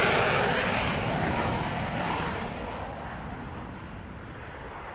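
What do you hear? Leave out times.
F-35 Lightning II jet, its single F135 afterburning turbofan lit, making a loud jet roar with a sweeping, phasing whoosh as it passes.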